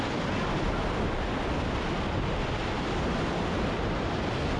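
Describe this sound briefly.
Whitewater of a river rapid rushing steadily, with wind buffeting the microphone.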